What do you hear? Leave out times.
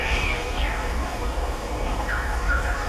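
Several short bird calls over a steady insect drone.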